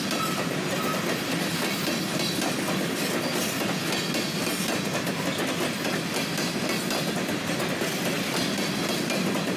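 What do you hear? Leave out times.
Freight train cars rolling past, their wheels clattering over the rail joints in a steady, rhythmic clickety-clack.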